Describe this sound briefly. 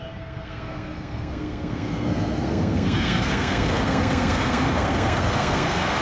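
Airbus A320neo's CFM LEAP-1A turbofans whining on landing, the whine falling in pitch as the airliner passes.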